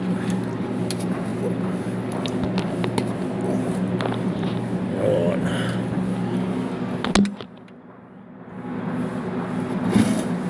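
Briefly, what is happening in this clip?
Small metal clicks and scrapes from locking pliers twisting a Screaming Eagle muffler baffle loose inside the exhaust tip, over a steady low hum.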